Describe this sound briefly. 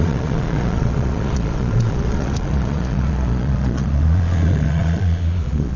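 Street traffic heard from a moving bicycle.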